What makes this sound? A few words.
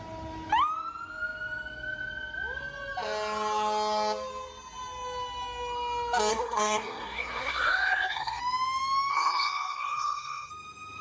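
fire truck siren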